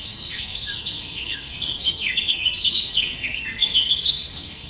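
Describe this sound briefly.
A chorus of small birds chirping.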